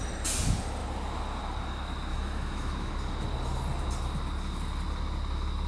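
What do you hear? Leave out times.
A 2000 NABI 40-SFW transit bus's Cummins M-11 diesel pulling hard, heard from inside the cabin, with a high whine rising as it gains speed.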